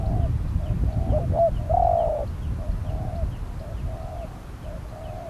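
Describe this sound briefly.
Spotted doves cooing.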